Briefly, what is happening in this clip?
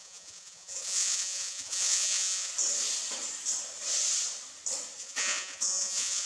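A metal spoon stirring and scraping inside a stainless steel pot in a run of quick strokes.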